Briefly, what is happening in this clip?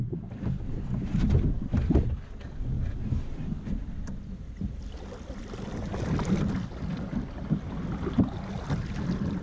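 Water washing against a moving canoe's hull on a river, with wind buffeting the microphone.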